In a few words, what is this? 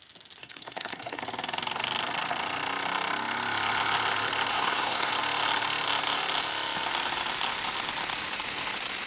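model steam engine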